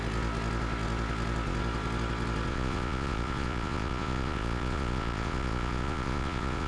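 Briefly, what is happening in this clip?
Gas engine of a Country Line 32-ton log splitter running steadily. Its tone shifts several times as the hydraulic pump takes load, with the ram pushing through and splitting a log.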